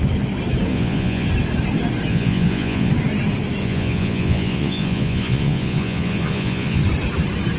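Street traffic on a wet road: tour buses and motorcycles going past with engines running and tyres on wet asphalt. A thin high squeal comes through about three to five seconds in.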